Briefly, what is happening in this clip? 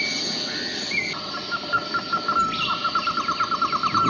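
Wild forest birdsong.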